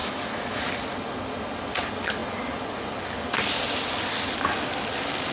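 Handling at the stove while flour tortillas go onto a metal comal: four short sharp taps and clicks, over a steady hiss.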